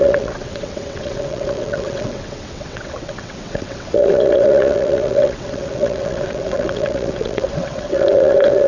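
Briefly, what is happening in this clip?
Muffled sound recorded underwater.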